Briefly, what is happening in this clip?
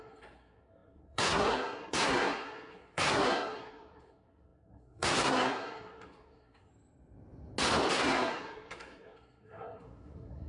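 A gun being fired repeatedly.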